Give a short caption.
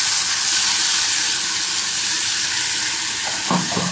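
Ground flat-bean paste dropping into hot spiced oil in a wok-style pan: a sudden sizzle that keeps hissing as the paste is stirred and scraped with a spatula.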